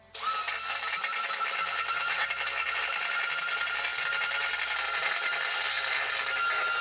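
Electric hand mixer running at a steady speed with a constant whine, its wire beaters whipping room-temperature butter in a bowl to soften it. It switches on just after the start and cuts off abruptly just before the end.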